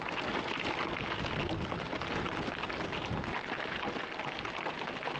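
Bicycle tyres crunching over a loose gravel track: a dense, even crackle of small irregular clicks.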